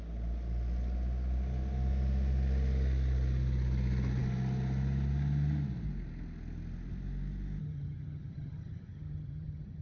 Soundscapes > Urban
20250514 1313 cars 2 phone microphone
atmophere, field, recording